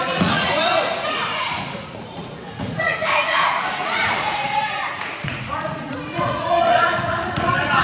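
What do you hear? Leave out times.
A basketball bouncing repeatedly on a hardwood gym floor, with indistinct talk and calls from players and spectators throughout, echoing in a large gym.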